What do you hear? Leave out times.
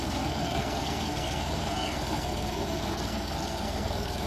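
Ford 3000 tractor's three-cylinder engine running steadily at low revs, an even rapid chugging, as the tractor creeps forward.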